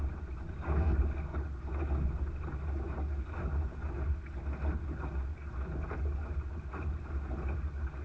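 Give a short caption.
Wind buffeting the microphone and water rushing along the hull of a Thistle sailing dinghy under way.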